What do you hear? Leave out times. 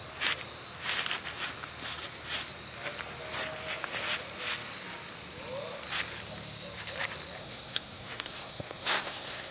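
Crickets chirring in a steady high-pitched night chorus, with scattered sharp rustles and crackles of dry grass.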